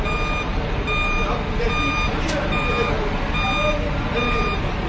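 Mercedes-Benz Travego coach's reversing alarm beeping evenly, about once every 0.8 seconds, over the low running sound of its diesel engine as it pulls out of the platform bay.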